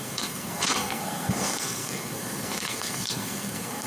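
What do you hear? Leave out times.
Trading cards and foil card packs handled on a wooden table: a string of small sharp clicks and taps.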